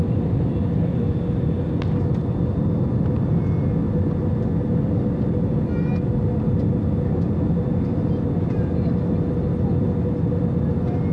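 Airbus A320 cabin noise on final approach: jet engine and airflow roar heard from inside the cabin, loud and steady, with a steady hum running through it.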